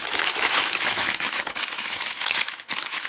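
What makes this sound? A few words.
wrapping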